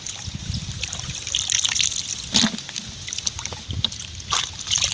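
Shallow muddy water splashing and trickling as someone wades and works a fish net by hand. There are irregular splashes throughout, with one sharper splash about two and a half seconds in.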